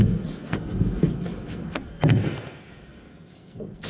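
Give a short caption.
Compressed-air blow gun blasting dust off a freshly roughened fiberglass wingtip seam.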